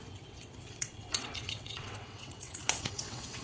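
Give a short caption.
A cat eating cooked fish off a metal plate, chewing with irregular, sharp little clicks and crunches.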